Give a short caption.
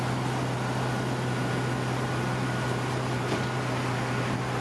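City street traffic noise with a steady low engine hum from a nearby vehicle.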